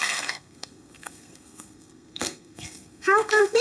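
Rustle of small toy pieces being handled, then quiet and a single sharp click about two and a half seconds in as a little toy tub is set down; a child's voice starts near the end.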